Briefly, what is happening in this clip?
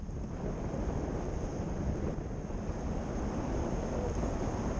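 Loud, steady wind rushing and buffeting over an action camera's microphone as a tandem paraglider flies, with a faint steady high-pitched tone above it.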